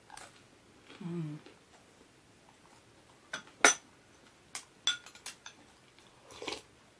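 Metal spoon clinking against a glass soup bowl: scattered light taps and clicks, the sharpest a little past the middle. A short hummed voice sounds about a second in.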